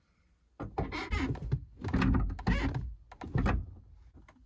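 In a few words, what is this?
van door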